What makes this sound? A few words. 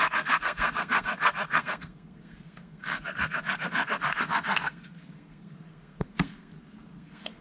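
hand saw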